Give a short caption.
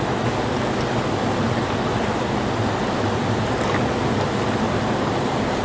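Creek rapids: whitewater pouring over a low rock ledge in a steady, even rush with a deep low rumble underneath.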